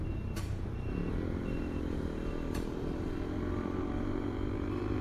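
Motorcycle engine running under way, its pitch dipping and then climbing in the first second before holding steady, over heavy low road and wind rumble. A short high beep repeats about every two-thirds of a second during the first half, and two sharp clicks come about half a second in and near the middle.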